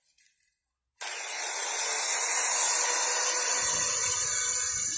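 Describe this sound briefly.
A few light handling clicks.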